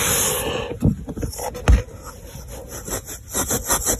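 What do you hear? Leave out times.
Fine #0000 steel wool scrubbed back and forth over the rust-pitted chrome-plated metal base of a car mirror, polishing off surface rust: a fast, even rasping stroke rhythm.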